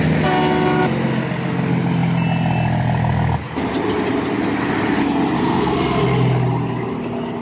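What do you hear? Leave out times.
Heavy diesel trucks, including a tri-axle dump truck and tractor-trailers, running past on the road with a steady engine drone whose pitch rises and falls.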